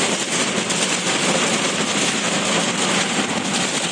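Steady noise heard from inside a car driving on a rain-soaked road in heavy rain: rain on the body and tyres on the wet road, with the engine running underneath.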